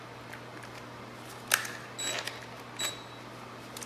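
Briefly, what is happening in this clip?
A few sharp metallic clicks and clinks from a socket and extension on a cordless impact driver being worked onto a bolt.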